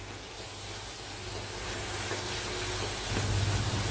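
Bhatura deep-frying in hot oil in a kadai, a faint, steady sizzle. A low hum comes up about three seconds in.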